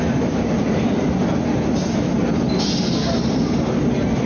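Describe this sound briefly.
Vintage BMT AB Standard subway train running, a steady loud rumble of wheels and motors on the track heard from inside the open-windowed car.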